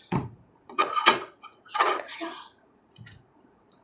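A thin metal implement clinking and scraping against a small glass jar of baking soda while it is scooped out. There are a few short clinks and scrapes, the loudest about a second in, then a few faint ticks.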